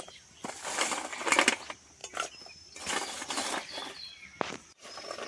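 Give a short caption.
Fried dough sticks dropped into hot, bubbling sugar syrup in an iron kadai, with irregular bursts of hiss and a few sharp clicks of the pieces and the slotted spoon on the metal.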